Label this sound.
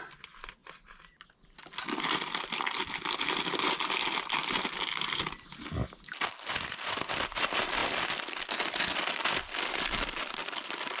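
plastic packet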